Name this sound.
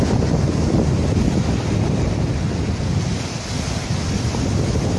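wind and waves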